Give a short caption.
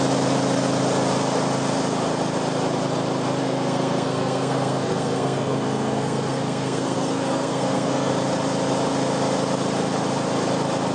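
Jet boat's engine running steadily under way.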